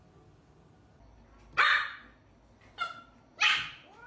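Puppy barking: four short barks, the first about two seconds in.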